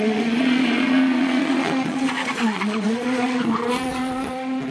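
Peugeot 208 rally car's engine running hard at high revs as it passes. The pitch dips about two and a half seconds in as it comes off the throttle and changes down, then holds steady.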